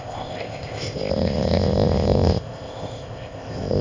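A sleeping French bulldog snoring: a softer breath, then one long, loud, rasping snore in the middle, then quieter breathing building again near the end.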